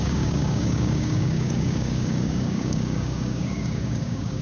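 Steady motor vehicle engine noise with a low hum.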